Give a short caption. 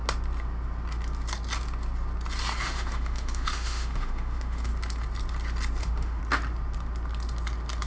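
Foil wrapper of a Yu-Gi-Oh! booster pack crinkling and tearing as it is handled and ripped open, in irregular crackly bursts with a few sharp clicks.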